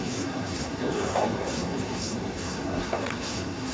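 Spatula stirring dry desiccated coconut in a kadai while it dry-roasts over low heat: soft, continuous scraping and rustling, with a light tap about three seconds in.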